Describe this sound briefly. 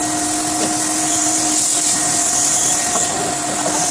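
Electric pressure washer running with a steady motor hum, with hissing swells as water is sprayed onto the air conditioner's indoor coil fins to clean them.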